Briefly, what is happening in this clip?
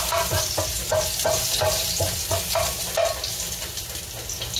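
Oil frying in a nonstick wok while a wooden spatula knocks and scrapes against the pan.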